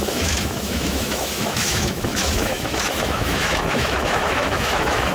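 Heavy wind buffeting the microphone as a small aluminum boat runs through rough, choppy water, with a series of sharp slaps as the hull hits the waves.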